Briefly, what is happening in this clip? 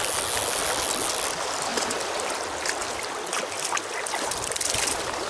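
River current flowing steadily over a shallow stretch.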